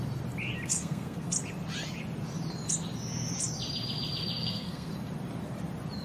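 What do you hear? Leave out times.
Birdsong ambience.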